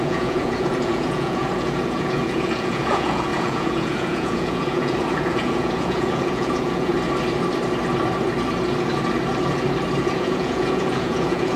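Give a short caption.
Saltwater reef aquarium's pump and filter circulating water: a steady rush and trickle of moving water with an even hum underneath.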